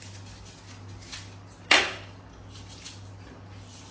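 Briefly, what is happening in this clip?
Scattered clicks and knocks of a knife and plastic plates being handled on a wooden floor while apples are cut up and eaten.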